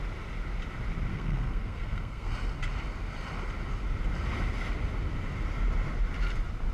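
Wind buffeting the microphone over the rush of water along the hull of a Tanzer 22 sailboat under sail on a beam reach through choppy waves. A couple of brief sharper sounds come through, about halfway and near the end.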